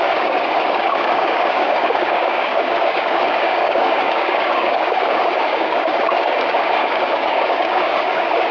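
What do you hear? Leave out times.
Small, partly frozen stream trickling and gurgling over rocks under ice, a steady babble with small splashes here and there.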